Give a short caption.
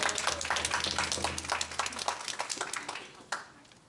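Audience applauding.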